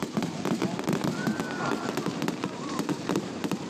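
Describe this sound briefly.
Fireworks display.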